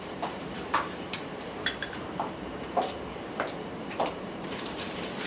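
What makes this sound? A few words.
footsteps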